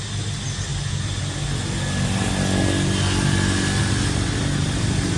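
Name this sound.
vehicle engine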